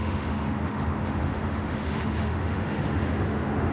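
Steady outdoor background noise: a low rumble and hum with a hiss above it, unchanging throughout.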